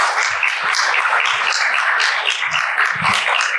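Audience applauding: many people clapping at once, steady throughout.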